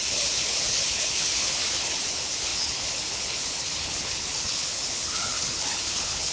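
Outdoor ambience: a steady, even high hiss with a few faint, brief chirps.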